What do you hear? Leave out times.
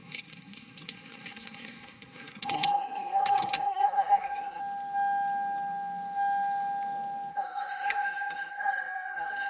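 Car keys jangling and clicking.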